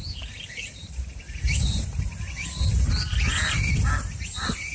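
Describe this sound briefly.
Birds chirping in short scattered calls, over a low rumble that comes and goes.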